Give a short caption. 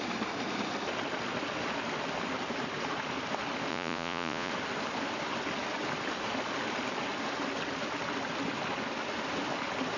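Small waterfall and stream running, a steady, unbroken wash of water.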